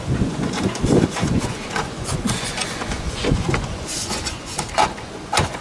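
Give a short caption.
Handling noise: scattered clicks, knocks and rubbing as parts are handled by hand.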